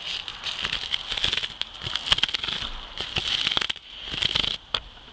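The metal foil and paper winding of an old paper capacitor being pulled off its roll, crinkling and crackling in a rapid run of small clicks. The crackling breaks off about four seconds in, comes back briefly, and ends with a single sharp click.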